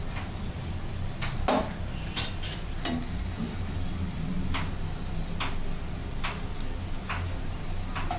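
Chakli deep-frying in hot oil in a kadhai, with a steel slotted spoon clicking against the pan about once a second; the sharpest knock comes about one and a half seconds in.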